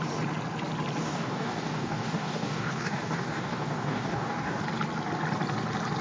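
Steady, quiet ambience on a small boat at sea: water lapping and trickling against the hull, with a low steady hum underneath.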